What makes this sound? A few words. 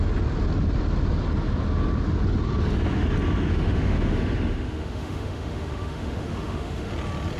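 helicopter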